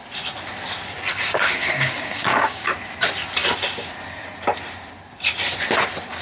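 Paper rustling and rubbing as sheets or pages are handled in the lap, in a run of uneven scrapes, the loudest about a third of the way in and again near the end.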